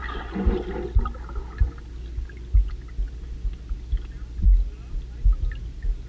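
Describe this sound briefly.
Underwater sound of air bubbles: low muffled knocks.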